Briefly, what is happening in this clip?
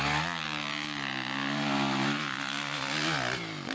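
Suzuki RM-Z450 motocross bike's single-cylinder four-stroke engine revving hard and backing off again and again as it is ridden, its pitch rising and falling with the throttle over several passes.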